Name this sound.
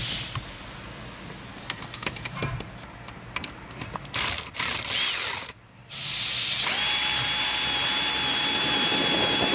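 power tool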